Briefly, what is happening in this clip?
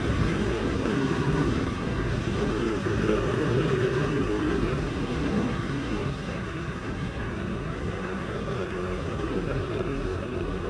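Honda Astrea Grand's small single-cylinder four-stroke engine running hard at a steady high-rev note, about 70 km/h, over rushing wind noise.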